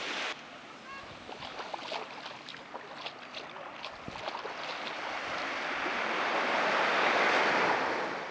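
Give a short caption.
Surf washing onto a beach: a steady hiss of water with two waves swelling and breaking.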